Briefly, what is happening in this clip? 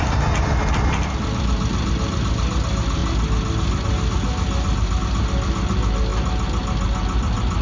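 Engine of a shell and auger drilling rig running under load as its winch raises the mast.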